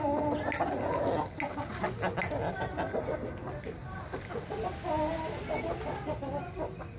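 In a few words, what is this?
chicken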